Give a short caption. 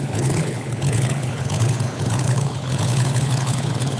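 Moki 250cc radial engine of a quarter-scale CARF F4U Corsair model running steadily at low taxi throttle, with an even low throb from the propeller.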